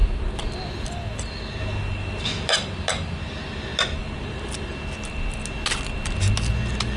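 Cutlery clinking against a plate four times, sharp and brief, as a meat pie is cut open.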